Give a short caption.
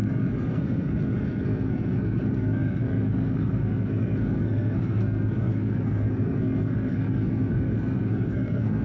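Airbus A330-200 jet engines and airflow heard inside the passenger cabin as a steady, loud low roar, with a few faint steady tones above it.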